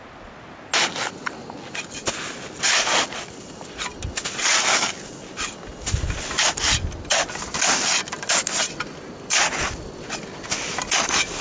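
Footsteps crunching in firm snow, one step about every second, starting a moment in after a short quiet spell.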